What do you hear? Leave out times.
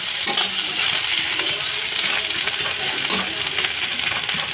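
Sliced onions sizzling in hot oil in a steel wok, with a steady hiss, while a metal spatula stirs them, scraping and clacking against the pan at irregular moments.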